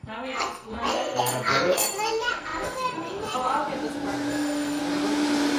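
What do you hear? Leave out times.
Countertop blender blending coffee with butter and coconut oil.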